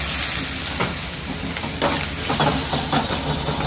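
Ramen-shop kitchen cooking sounds: a steady hiss over a low hum, broken by several knocks and clinks of utensils, about one every half second in the second half.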